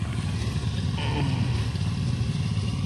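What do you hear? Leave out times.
A small engine running steadily somewhere off in the distance, a continuous low drone at constant pitch.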